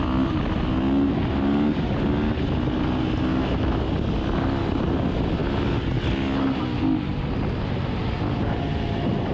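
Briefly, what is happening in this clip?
Dirt bike engine running under way on a paved road.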